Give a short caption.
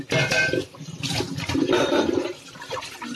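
Dishes being washed by hand in a stainless steel kitchen sink: water splashing.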